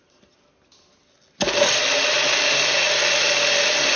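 Magic Bullet blender switching on about one and a half seconds in and running steadily as it blends a thick cream cheese and steak sauce mix.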